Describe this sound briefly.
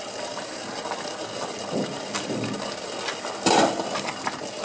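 Wooden spoon stirring simmering risotto in an enamel pan: wet rice and broth sloshing and bubbling.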